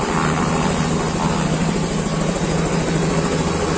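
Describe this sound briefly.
Robinson R66 helicopter's turboshaft engine and two-blade main rotor running loud and steady at takeoff, as the helicopter lifts off from the ground and hovers.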